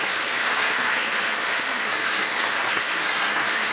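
Studio audience applauding steadily, heard on an old radio broadcast recording.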